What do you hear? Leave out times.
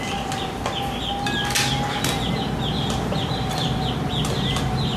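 Serving spoons clinking against a glass mixing bowl while vegetables are scooped out and dropped onto a parchment-lined sheet pan: about half a dozen sharp clinks spread apart.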